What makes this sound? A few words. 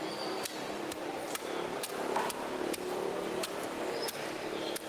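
chopping block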